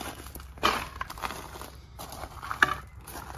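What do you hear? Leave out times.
Irregular footsteps crunching on gravel.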